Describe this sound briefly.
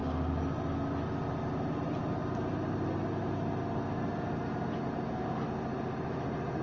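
KiHa 110 series diesel railcar heard from inside the cabin, pulling away from a station.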